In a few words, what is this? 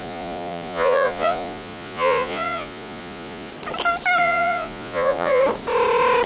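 cat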